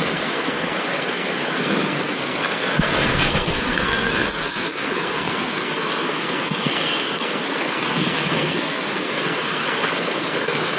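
Shallow river current flowing steadily around a wading angler's legs. A sharp click comes about two and a half seconds in, and three quick high chirps about four and a half seconds in.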